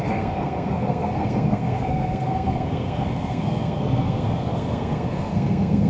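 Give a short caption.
Kawasaki Heavy Industries C151 train with PMSM traction motors heard from inside the carriage while running: wheels rumbling and clacking on the rails, with steady tones above the rumble.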